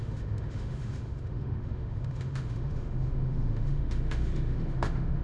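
A steady low rumble that grows louder about three seconds in, with a few sharp crackles of a paper packet being handled and opened.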